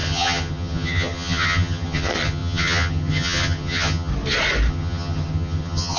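Crispy fried chicken coating crunching and crackling as it is pulled apart by hand and then bitten, in a string of sharp crunches, the loudest of them about two seconds in and near the end.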